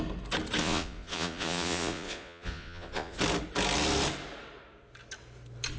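Power tool run in about five short bursts, each under a second, the last one winding down: snugging up the freshly assembled front-suspension bolts.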